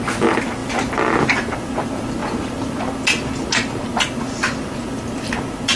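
Close-miked eating sounds: soft chewing, then a handful of short sharp clicks, over a faint steady hum.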